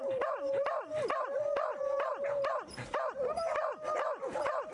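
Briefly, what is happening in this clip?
Beagles and beagle-harriers baying almost without a break, several voices overlapping, as hounds do when holding a wild boar at bay in cover.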